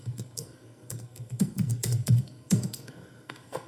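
Computer keyboard keys clicking as a word is typed: an irregular run of keystrokes, densest and loudest in the middle, thinning out near the end.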